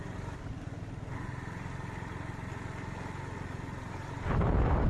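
A scooter runs steadily while riding, with a faint steady whine joining after about a second. Near the end, loud wind buffeting on the microphone suddenly takes over.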